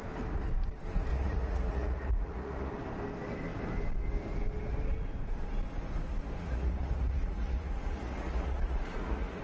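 Airbus A320-214 jet on final approach with its landing gear down, its CFM56 engines giving a steady roar with a faint whine that drifts slightly in pitch, over an uneven low rumble.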